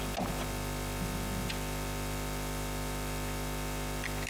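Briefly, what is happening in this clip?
A few light clicks and taps of a small glue tube and 3D-printed plastic part being handled during gluing.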